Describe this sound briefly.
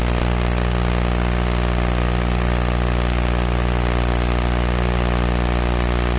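Steady electrical mains hum with a buzz of many evenly spaced overtones and a light hiss, never changing in level or pitch: the kind of hum picked up on an old video recording with no sound of its own.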